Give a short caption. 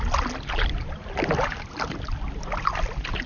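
Kayak paddling: water splashing and dripping off the paddle blades in a steady, irregular patter, with water trickling along the hull.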